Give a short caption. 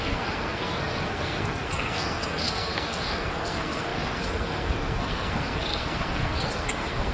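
Rural outdoor ambience: a steady background hiss with many short, high bird chirps scattered throughout.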